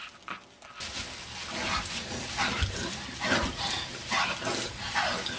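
A tap running into a sink, turned on about a second in, with a girl's shrieks and laughter over the water.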